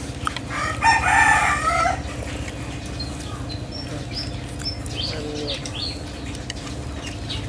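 A rooster crowing once, about a second in, over a steady low hum. A single sharp tap comes near the end.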